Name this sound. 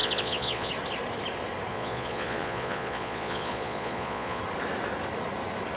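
bird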